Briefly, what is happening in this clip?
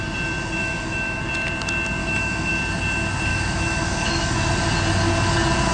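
Two GE ET44AC diesel locomotives with V12 GEVO engines approaching at the head of a freight train. A low engine rumble grows steadily louder as they near, with several steady high-pitched tones over it.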